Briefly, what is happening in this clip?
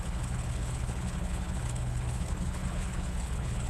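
Car interior on the move on a wet road: a steady low engine and road drone.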